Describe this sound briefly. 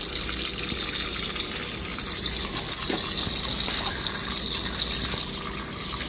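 Water coolant running out of a flexible segmented coolant hose nozzle and splashing onto the steel table of a mini milling machine, a steady watery hiss as the flow is regulated with the valve.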